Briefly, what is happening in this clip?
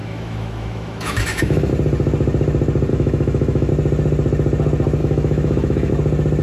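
Bajaj Dominar 400's single-cylinder engine running for a sound check through a slip-on muffler held by hand against the exhaust outlet.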